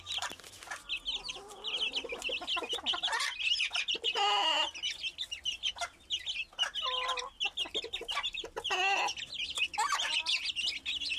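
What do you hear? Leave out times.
A hen and her brood of 50-day-old chicks.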